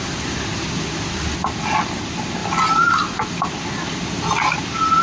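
A metal ladle clinks sharply a few times against a clay pot as curry is stirred, with faint short bird calls now and then.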